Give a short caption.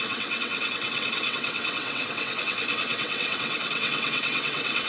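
Bench drill press running at high speed, its twist bit cutting through a square metal tube with a steady whine.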